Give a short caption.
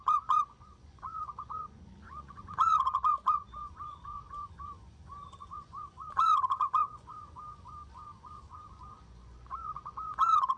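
Male zebra dove (perkutut) giving bursts of rapid, trilling coos.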